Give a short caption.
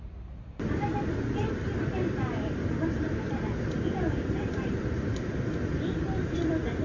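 Ride inside a Nishitetsu city bus: steady engine and road rumble with an on-and-off low drone, and indistinct passenger voices underneath.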